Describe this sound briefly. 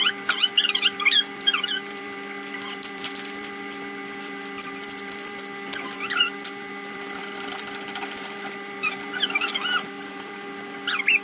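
Metal spoon stirring and scraping in a plastic cup of water, giving short squeaks and clicks in several bursts, over a steady background hum.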